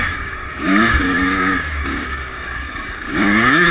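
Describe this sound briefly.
Kawasaki KX100 two-stroke single-cylinder dirt bike engine revving hard and backing off again and again, its pitch rising and falling many times as the rider accelerates, shifts and slows through the trail.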